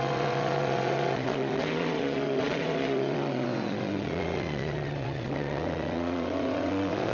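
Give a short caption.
Stock Car V8 racing engine heard from inside the cockpit under hard driving.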